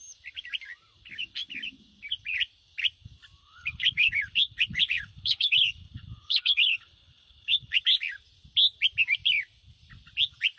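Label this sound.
bulbul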